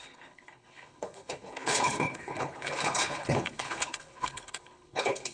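Metal gas burner parts being handled and fitted together: rattling and scraping of the burner cap and base, then several sharp metallic clinks near the end as the pieces knock together.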